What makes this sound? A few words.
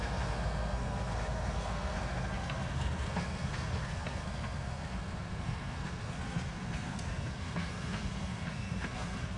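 freight train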